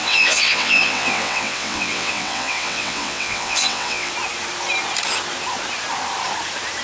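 A few sharp camera shutter clicks over quiet bush ambience, with short high-pitched chirps repeating faintly, clearest in the first second.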